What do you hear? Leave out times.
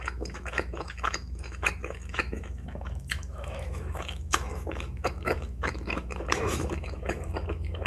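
Close-miked crunching and chewing of crispy oven-roasted pepper chicken, with many sharp crunches as the coating breaks between the teeth.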